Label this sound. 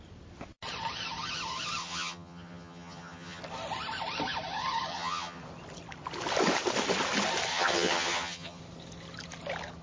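fish splashing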